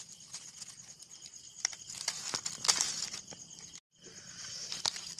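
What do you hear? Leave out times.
Charred, brittle sal leaves of a fire-roasted leaf parcel crackling and crinkling in irregular bursts as they are torn and peeled away by hand. Under it, a steady chorus of crickets.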